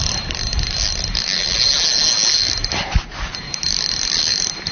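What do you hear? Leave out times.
Fishing reel being cranked, its gears whirring as line is wound in. The cranking stops briefly.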